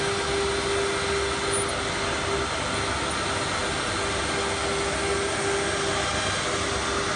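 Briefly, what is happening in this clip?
SGMNC automatic-loading CNC wood router running while cutting a panel: a steady whining tone over a constant rushing noise of motors and dust extraction.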